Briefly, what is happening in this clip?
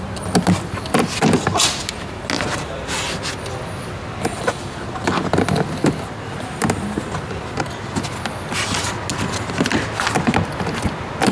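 Plastic pet carrier's grille door being handled: irregular clicks and knocks of plastic on plastic, two of them sharper than the rest.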